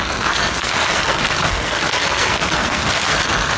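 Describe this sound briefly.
Plastic tarp crinkling and rustling as it is unfolded and shaken out by hand, in uneven swells.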